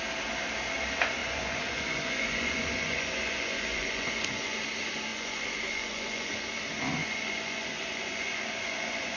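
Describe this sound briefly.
ILIFE V5S robot vacuum running, a steady fan and motor noise with a high whine held at one pitch.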